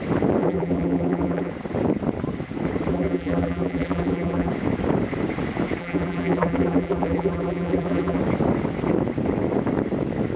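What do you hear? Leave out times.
Steady rush of a fast glacial river mixed with a vehicle engine running, most likely the Nissan Patrol's, with wind buffeting the microphone.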